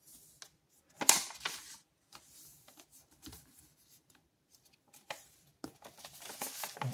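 A sheet of paper being handled and folded against a hard notebook cover, rustling and sliding, with a louder swish about 1.1 s in. It goes quiet for a second or two in the middle, then rustles again as the fold is lifted and creased.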